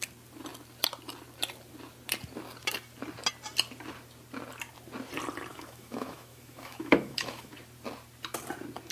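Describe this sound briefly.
People crunching and chewing crisp puchka (pani puri) shells and chatpate, with spoons clicking on plates in short, irregular strokes.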